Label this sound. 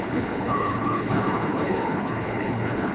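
electric train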